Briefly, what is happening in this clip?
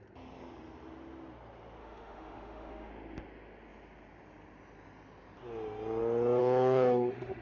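Modified cars driving past one after another and accelerating away, each engine note climbing in pitch as it revs.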